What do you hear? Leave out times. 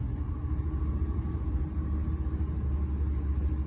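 Small boat's motor running steadily as it moves through floodwater, under a loud low rumble of wind buffeting the microphone.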